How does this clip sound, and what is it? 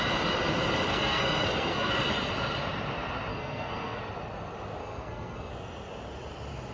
Sound effects > Vehicles
Train Sound 2025/12/01
Train sound, recorded 2025/12/01 on an iPhone 12 Mini I didn't catch the approach. One of these days I might try to go out there and wait with my mic ready to get a full recording, it's such a cool haunting urban sound
honk, horn, train, railroad